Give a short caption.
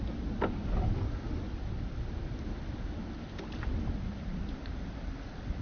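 Wind buffeting the microphone as a low, uneven rumble.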